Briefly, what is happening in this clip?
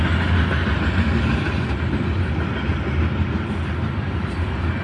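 Grain train's covered hopper cars rolling past: a steady rumble and clatter of steel wheels on the rails.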